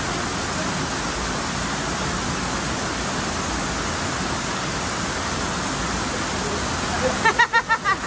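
Waterfall pouring into a rock canyon pool: a steady rush of water mixed with people's voices. Near the end a voice calls out in a quick run of short repeated bursts, followed by a rising-and-falling call.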